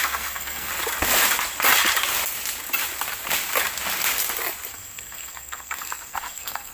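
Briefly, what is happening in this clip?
Long-pole palm sickle (egrek) being pulled through an oil palm frond in the crown.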